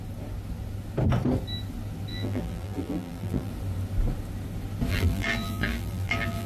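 A metal spoon knocking and scraping in a cooking pan as spice powder is stirred into frying onions, the metal ringing, busier near the end. Two short high beeps sound about one and a half and two and a half seconds in.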